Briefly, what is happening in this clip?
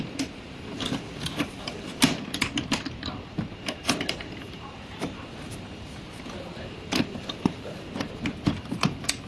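Irregular metal clicks and knocks from LED display cabinets being locked together by hand: the connecting latches clacking shut and the cabinet frames knocking against each other.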